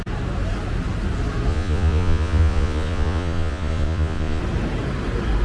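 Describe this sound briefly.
Steady low rumble of city street traffic.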